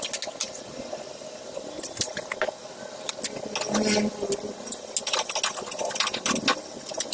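Wooden spatula clicking and scraping against a steel wok, the taps coming thicker near the end as chopped garlic is pushed in from a plate.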